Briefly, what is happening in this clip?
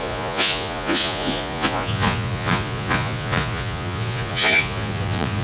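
Knife or machete blade striking wooden stakes.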